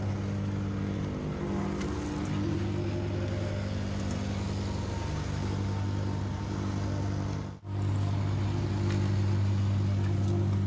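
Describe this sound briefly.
Diesel engine of a compact track loader running steadily under work, a constant low drone that holds one pitch.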